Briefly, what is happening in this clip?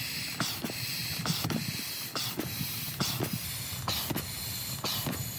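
Electric air pump running, pushing air through its hose into an inflatable kayak seat.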